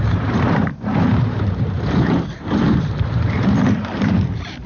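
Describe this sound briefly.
Skateboard wheels rolling back and forth on a plywood mini half-pipe: a low rumble that swells and fades with each pass across the ramp, with sharp clacks among the passes.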